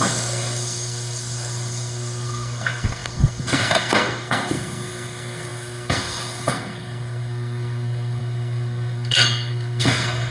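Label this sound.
screen printing press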